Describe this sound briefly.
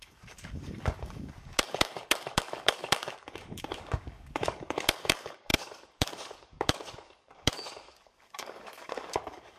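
Glock 34 9mm pistol fired rapidly.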